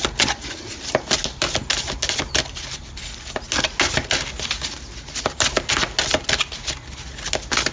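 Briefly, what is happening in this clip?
Tarot cards being shuffled and handled by hand: an irregular stream of quick card clicks and flicks.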